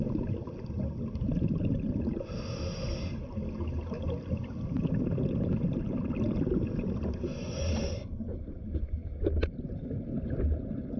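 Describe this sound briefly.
Underwater noise heard through a GoPro's waterproof housing.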